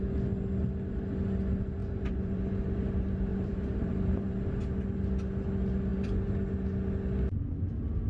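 Jet airliner's engines at takeoff power, heard from inside the cabin during the takeoff roll: a loud steady rumble with a steady hum over it. The hum jumps to a different pitch abruptly about seven seconds in.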